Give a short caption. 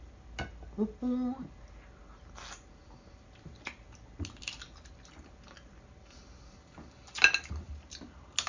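Close-up eating sounds of snow crab: wet slurping and sucking as crab meat is pulled from the shell and eaten by hand, with chewing and light clicks of shell in between.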